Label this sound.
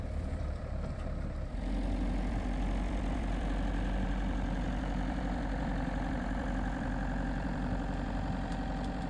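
tractor engine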